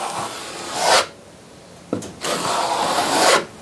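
Notched trowel scraping across tile mastic on a wall in two long strokes, each growing louder toward its end, combing ridges into the adhesive. A short click marks the start of the second stroke.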